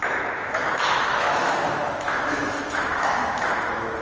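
Table tennis rally: a celluloid ball clicking sharply off the bats and the table, about half a dozen hits spaced roughly half a second to a second apart, the loudest about a second in.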